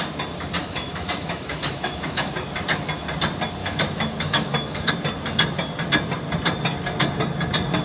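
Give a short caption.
Federal GWS266L 26-valve rotary bottle filler running: a steady mechanical clatter of rapid clicks over a low hum, with a hiss.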